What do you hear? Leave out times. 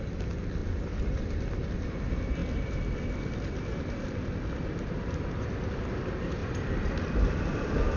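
Rail vehicle rumbling by.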